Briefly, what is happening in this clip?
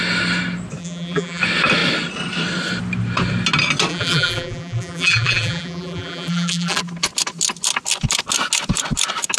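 Metal scraping and clinking as bolts and a wrench are handled against the steel mount plate, over a low steady hum.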